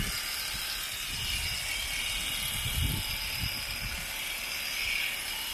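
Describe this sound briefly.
Electric alpaca-shearing handpiece running steadily with a high whir.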